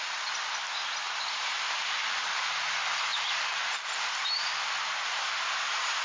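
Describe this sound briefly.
Steady rustle of wind through trees.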